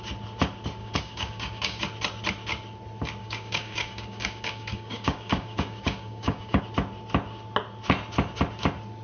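Kitchen knife chopping garlic cloves on a wooden cutting board: quick, uneven strikes, about three or four a second.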